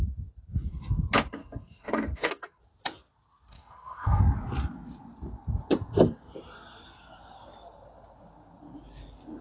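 Cable ties on a car's front bumper corner being snipped off with cutters: several sharp clicks in the first three seconds. Then knocks and rustling as the bumper and bonnet are handled.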